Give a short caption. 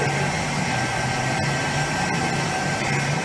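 An engine running steadily at a low hum, under a constant hiss of noise.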